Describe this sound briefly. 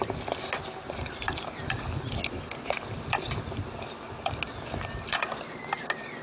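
Plastic ladle stirring beans and broth in a clay pot.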